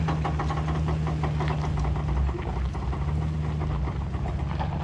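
Ford F-250 Super Duty pickup engine running under heavy throttle, pulling a stuck vehicle out on a recovery strap. The engine note holds steady, eases off about halfway through and picks up again, with a busy rattling over it.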